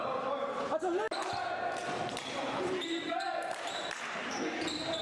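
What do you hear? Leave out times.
Basketball bouncing on a hardwood gym floor during play, with players' voices, all echoing in a large gymnasium.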